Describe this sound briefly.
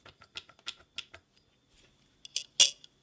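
Metal parts of an old electric motor clinking, tapping and knocking as it is taken apart by hand on a wooden workbench: scattered light metallic clicks, a few sharper.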